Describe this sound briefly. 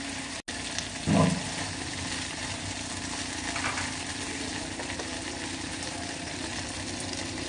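Sausage pieces with onion and chilli sizzling in a nonstick wok, with the knocks and scrapes of a slotted spatula stirring them.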